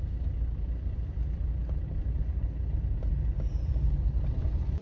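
Steady low rumble of a car on the move. It cuts off suddenly near the end.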